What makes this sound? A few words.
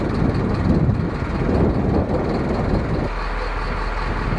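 machinery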